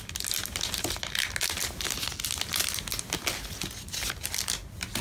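Crinkling and tearing of a foil Dragon Ball Super Card Game booster pack wrapper being handled and opened: a run of irregular sharp crackles.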